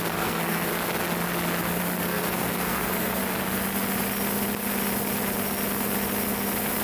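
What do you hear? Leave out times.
Motors and propellers of the aircraft carrying the camera, a steady buzzing hum with several close pitches.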